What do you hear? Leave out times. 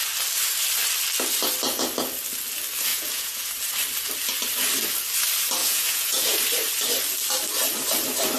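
Rice vermicelli with egg stir-frying in hot oil in a wok: a steady sizzle, with the spatula scraping and knocking against the pan over and over as the noodles are tossed.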